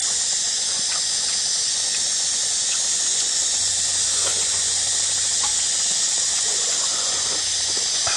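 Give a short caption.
Steady high-pitched hiss of outdoor background noise, with a few faint, short sipping and slurping sounds as soup is sipped from a bowl and eaten with chopsticks.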